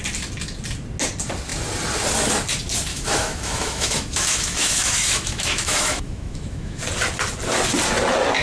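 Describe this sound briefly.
Cardboard box and plastic packaging being handled while a parcel is unpacked by hand.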